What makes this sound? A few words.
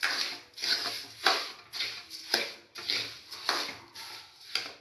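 spoon stirring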